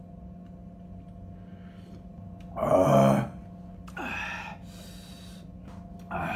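A man gasping and groaning from the burn of very spicy ramen: a loud breathy groan about two and a half seconds in, then a shorter breath, and near the end a breathy exhale with air hissed in through the teeth.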